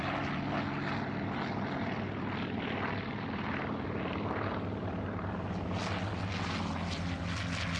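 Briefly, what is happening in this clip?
Vought F4U Corsair's Pratt & Whitney R-2800 radial engine running on the ground with the propeller turning.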